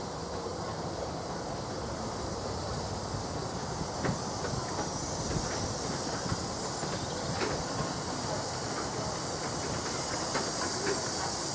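Miniature 'Maxi-Lucky-Seven'-class 2-4-2 steam locomotive hissing steam as it runs into the platform hauling its carriages, growing slightly louder as it passes, with a few sharp clicks from the wheels on the track.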